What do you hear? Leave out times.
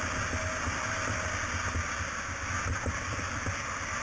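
Motorcycle engine running steadily at low speed on a gravel road, heard from on the bike, with a few sharp knocks along the way.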